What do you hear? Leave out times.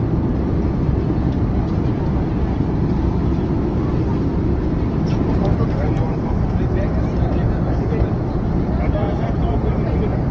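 Steady low cabin noise of an airliner in flight, the engines and rushing air heard from inside the passenger cabin.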